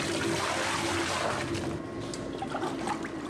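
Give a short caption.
Wet kimchi seasoning slurry pouring and splashing into a stainless steel paddle-mixer trough.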